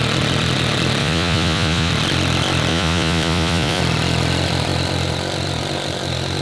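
Power drill running steadily with a spade bit boring a hole down through a countertop.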